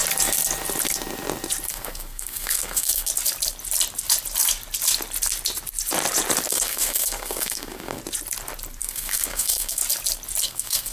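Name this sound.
crackling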